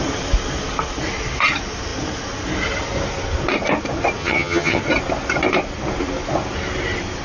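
Light metallic clinks and knocks of an aluminium idli stand being handled as stuffed brinjals are set into its moulds, scattered at first and then in a quick cluster midway. A low steady hum runs underneath, and there is a dull thump near the end.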